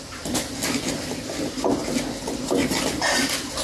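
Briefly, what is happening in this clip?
A quiet room with a few small clicks and light knocks.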